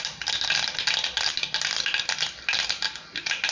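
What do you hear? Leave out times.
Mustard seeds crackling and spluttering in hot oil: a dense run of small pops.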